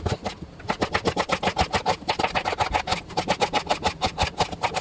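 Kitchen knife slicing an onion on a plastic cutting board: a quick, even run of chopping strokes, about eight a second, starting about half a second in.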